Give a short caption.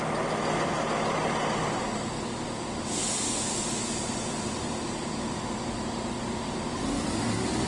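ScotRail Class 170 Turbostar diesel multiple unit at the platform.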